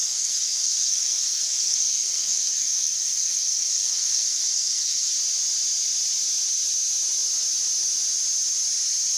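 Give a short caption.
CNC gantry plasma torch cutting steel plate: a loud, steady, high hiss.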